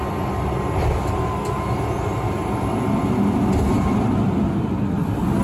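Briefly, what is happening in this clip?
Automated side-loader garbage truck idling, its engine and hydraulics giving a steady whine while the arm grabs a curbside cart and lifts it to dump.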